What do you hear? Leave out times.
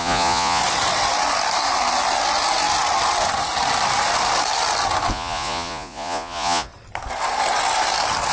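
A toy remote-control car's small electric motor and plastic gears whirring as it drives, the sound rising and falling with the throttle.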